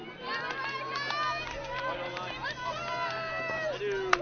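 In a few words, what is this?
people talking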